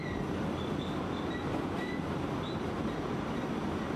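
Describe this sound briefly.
R46 subway car running at speed, heard from inside the car: a steady rumble of wheels on rail with short, high wheel squeals scattered throughout.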